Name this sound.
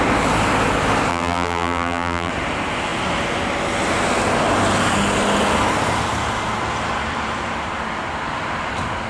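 fire engine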